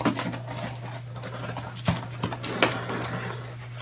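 A scalpel slicing through packing tape and cardboard on shipping boxes being opened, giving irregular scrapes and clicks, over a steady low hum.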